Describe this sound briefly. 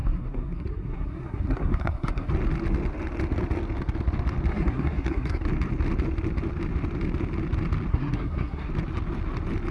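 Model train wheels rolling and rattling along 45 mm gauge garden railway track, heard from a camera riding on the train: a steady low hum and rumble with rapid small clicks over the rails. It starts suddenly as the train gets under way.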